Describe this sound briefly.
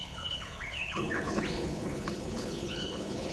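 Several forest birds calling, with many short chirps and whistled notes, some sliding in pitch, scattered all through.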